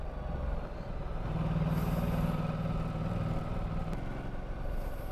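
Motorcycle engine running as the bike rides along, with low wind rumble. The engine note swells from about one and a half seconds in and eases off after about four seconds.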